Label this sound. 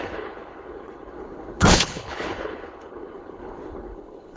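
rifle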